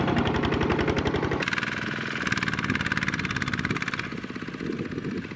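Single-cylinder diesel engines of Kubota two-wheel walking tractors chugging with a rapid, even beat while hauling trailers loaded with rice sacks. The sound changes abruptly about a second in.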